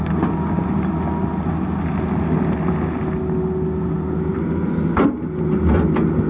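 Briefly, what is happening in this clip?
Tata Hitachi excavator's diesel engine running steadily under load, with a hydraulic whine that comes and goes as the arm works. The steel bucket scrapes and knocks against rock.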